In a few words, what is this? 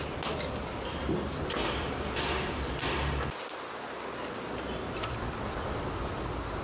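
burning twigs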